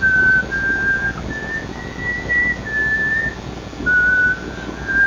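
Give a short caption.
Someone whistling a slow tune, one clear note at a time with short gaps between notes, ending on a longer, lower wavering note.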